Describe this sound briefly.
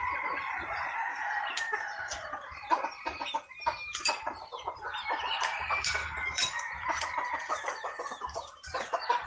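Chickens clucking and calling again and again, with long drawn-out crowing calls from roosters coming in several spells, over scattered short clicks.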